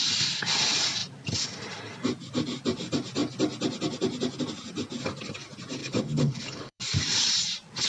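Coloured pencil shading on paper: faint, scratchy strokes of the pencil lead across the sheet, in short runs of quick back-and-forth strokes with pauses between them.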